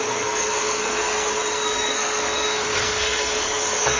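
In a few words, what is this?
vacuum cleaner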